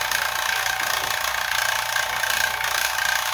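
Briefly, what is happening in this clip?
Electric rotary vane vacuum pump running steadily, pulling a vacuum on a glass bottle, with a steady whining tone over its hum.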